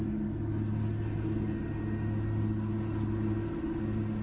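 Steady low hum of a car idling, heard from inside its cabin.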